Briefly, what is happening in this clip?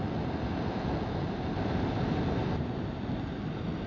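Wind rushing over the microphone of a bicycle-mounted camera while riding.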